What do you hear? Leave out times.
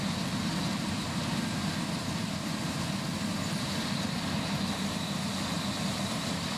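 Claas Lexion 7400 combine harvester running while cutting barley: a loud, steady engine and machinery drone with a thin high whine held throughout.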